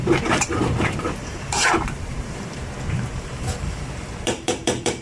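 Metal spoon stirring a thick chicken stew in an aluminium pot, scraping the pot and squelching through the sauce, then about six quick taps near the end, as of the spoon knocked against the pot.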